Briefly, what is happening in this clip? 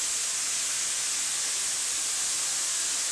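Water sprinkled by hand into a hot karahi of frying spiced cauliflower, sizzling loudly and steadily as it flashes to steam.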